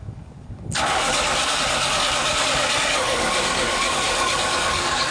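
Starter motor cranking a VAZ (Lada) car engine: a loud, steady mechanical whir that cuts in suddenly about a second in and keeps going.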